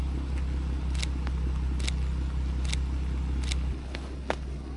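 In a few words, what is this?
car engine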